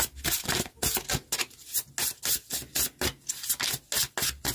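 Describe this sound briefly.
A deck of tarot cards being shuffled by hand: many quick papery clicks and slaps in runs.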